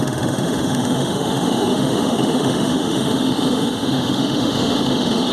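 Helicopter turbine and rotor noise heard inside the passenger cabin in flight: a loud, steady, unbroken drone.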